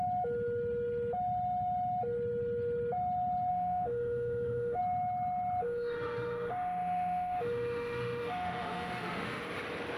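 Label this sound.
level crossing alarm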